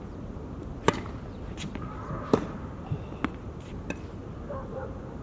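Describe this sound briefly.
Tennis balls struck by rackets and bouncing on a hard court during a rally.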